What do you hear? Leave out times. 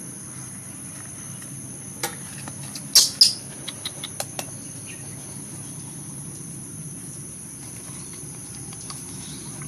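Steady high-pitched drone of insects.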